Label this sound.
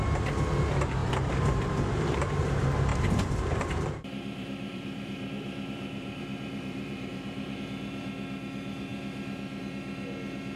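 boat engine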